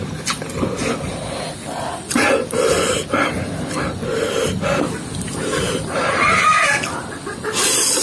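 A person slurping and chewing instant noodles eaten with chopsticks: a few separate slurps, the longest about seven and a half seconds in.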